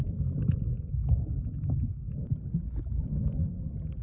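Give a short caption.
Muffled water sound picked up by a phone sealed in a waterproof pouch while snorkeling: a constant low rumble of water with scattered clicks and knocks from handling.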